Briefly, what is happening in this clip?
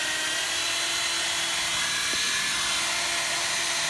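Cordless drill driving a self-tapping screw into a metal exhaust pipe.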